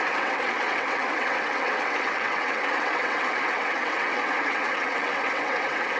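Audience applauding steadily: dense, even clapping with no rise or fall.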